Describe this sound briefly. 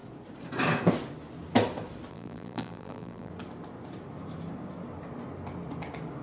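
A person settling into a leather office chair.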